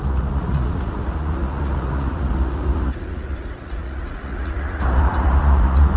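Grooming scissors snipping through the wig hair of a model dog head: a run of light, irregular clicks over a steady low hum, with louder rustling near the end.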